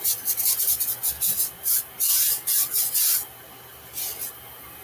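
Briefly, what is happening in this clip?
Paintbrush loaded with acrylic paint scraping and swishing across a stretched canvas, in three runs of quick short strokes with brief pauses between them.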